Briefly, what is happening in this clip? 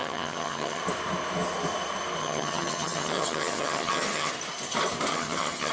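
Level crossing warning bells ringing steadily while a Metro suburban electric train passes through the crossing.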